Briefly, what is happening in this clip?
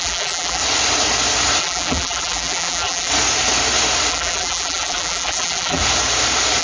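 Pieces of beef chuck flap steak and vegetables sizzling steadily in a hot stainless steel frying pan.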